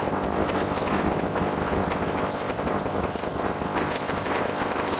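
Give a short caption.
Steady wind buffeting the microphone on the deck of a moving boat, with the boat's engine and churning wake underneath.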